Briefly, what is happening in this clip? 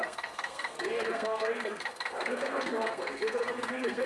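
Vintage tractor engine idling with an even knocking beat, under almost continuous talking.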